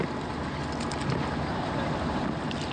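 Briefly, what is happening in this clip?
Wooden rowboat being rowed.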